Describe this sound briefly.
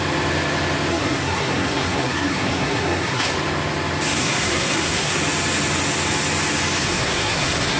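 Frog concrete pump pushing concrete through its 125 mm delivery pipe: an engine runs steadily.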